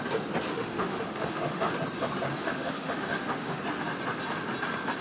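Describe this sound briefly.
Rx class steam locomotives.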